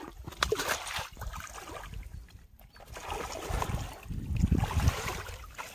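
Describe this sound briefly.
Legs wading through thigh-deep lake water, sloshing and splashing in several bursts of strides.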